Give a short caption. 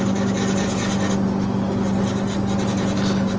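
Black Sharpie felt-tip marker scribbling on textured watercolor paper, rapid back-and-forth strokes filling in a small shape.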